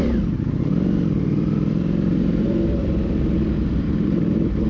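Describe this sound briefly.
Ducati Panigale V4 SP's V4 engine running at low speed in first gear, heard from on board.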